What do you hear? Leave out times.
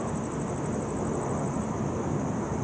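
Steady outdoor city background noise: distant traffic hum.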